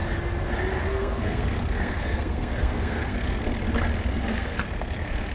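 Electric mountain bike ridden fast over a dirt singletrack: a steady low rumble of tyres and frame, with a faint motor whine that comes and goes and a few sharp rattles from the bike.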